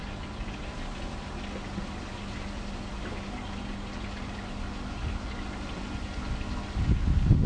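Steady hum of the vortex column's water pump, with water swirling and draining through the tube. A louder uneven low rumble comes in near the end.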